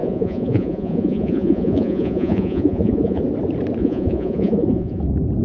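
Underwater reef ambience: a steady low rumbling wash of water with faint, scattered crackling clicks.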